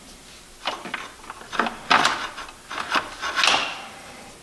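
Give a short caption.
Irregular clicks, taps and rubbing as a wire is handled and fed behind a UTV's plastic front bumper and skid plate.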